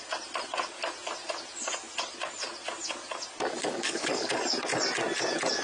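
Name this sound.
knife chopping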